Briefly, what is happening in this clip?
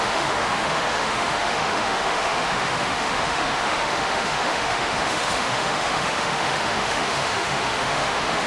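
Steady rushing of flowing creek water, an even hiss with no breaks.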